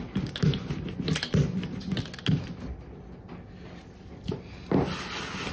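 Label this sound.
ink roller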